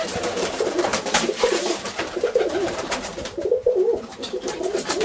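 Several Tippler pigeons cooing, their warbling coos overlapping one after another, with scattered sharp clicks and a flutter of wings.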